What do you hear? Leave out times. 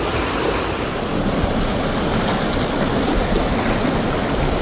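Gusts of wind buffeting the microphone over a steady wash of water.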